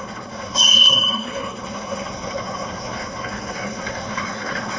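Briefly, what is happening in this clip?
Miniature ride-on steam locomotive approaching, its running sound growing steadily louder.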